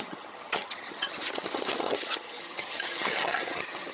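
Handling noise from someone climbing into a car's driver's seat: scattered knocks, clicks and rustling.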